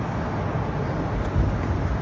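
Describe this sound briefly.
Steady traffic noise from the elevated I-95 highway overhead, an unbroken wash of passing vehicles with no single one standing out.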